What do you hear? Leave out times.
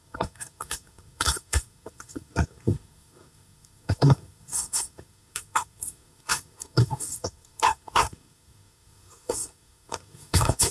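Scattered light clicks and knocks of cables and connectors being handled and plugged into a small metal desktop DAC, coming at irregular intervals.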